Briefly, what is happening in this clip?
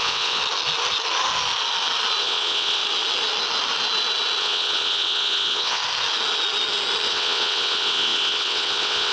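Steady, unbroken rasping noise of abrasive tool work on metal, dense and continuous with a fine rapid rattle in it.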